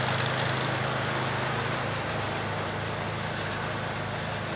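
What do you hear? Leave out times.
Old Ariens snowblower's single-cylinder engine running steadily, its loudness swelling and easing a little.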